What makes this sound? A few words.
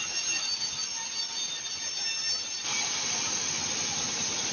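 band saw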